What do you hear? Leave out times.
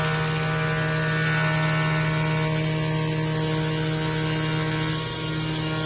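CNC router spindle running steadily while a 3/8-inch end mill cuts the profile of a 1/8-inch 6061 aluminium plate with coolant on. A steady hum with several even tones above it and a high hiss throughout.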